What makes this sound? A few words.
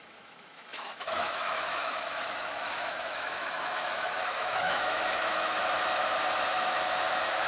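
combine harvester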